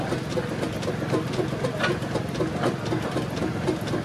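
An engine running steadily at idle with a regular, even beat and light clicking.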